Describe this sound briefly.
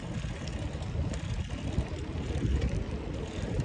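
Low, uneven rumble of wind buffeting the microphone of a handlebar-mounted camera on a moving bicycle, mixed with the bicycle's tyres rolling over brick paving.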